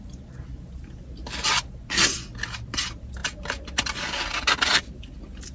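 Plastic spoon scraping the inside of a foam cup of chili in a few short, separate strokes, along with eating sounds, over a steady low hum.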